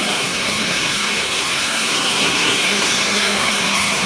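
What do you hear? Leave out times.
Xiaomi Mi Robot Vacuum running as it cleans a tiled floor: a steady hum with a constant low drone and an even hiss from its suction fan and brushes.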